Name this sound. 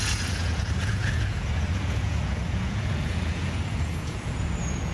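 motorcycle engine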